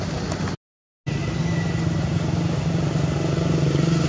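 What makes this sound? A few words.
engine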